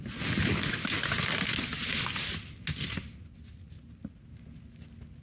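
Close rustling and crinkling of a nylon parka as the wearer shifts, lasting about two and a half seconds, with a second shorter rustle just after.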